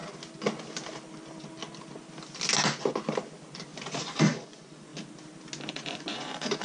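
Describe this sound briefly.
Cardboard box and a plastic salt gun being handled during unboxing: irregular knocks, scrapes, taps and rustling.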